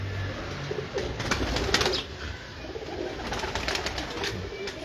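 Domestic pigeons cooing in a wire-mesh loft, with scattered short rustles and clicks.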